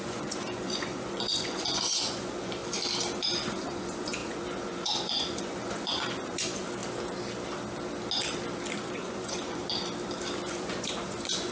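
Metal forks tapping and scraping on ceramic dinner plates during a meal: scattered soft clicks every second or two over a faint steady hum.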